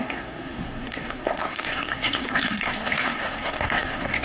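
Wire balloon whisk beating cold mascarpone and white chocolate cream by hand in a ceramic bowl. Quick irregular wet squelches and ticks of the wires against the bowl start about a second in.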